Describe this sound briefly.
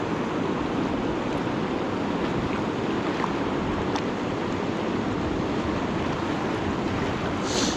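Steady rush of a fast-flowing river current over rocks.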